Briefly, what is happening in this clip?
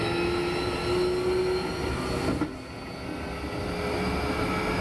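Keikyu 1500 series electric train running under power with its Mitsubishi IGBT VVVF inverter. The inverter and traction motor whine climbs in pitch as the train accelerates, over rumbling wheel and rail noise.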